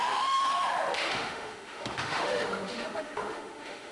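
Gym basketball game: a long, loud shout in the first second, then scattered thuds from play on the court as players jostle under the basket and a shot goes up.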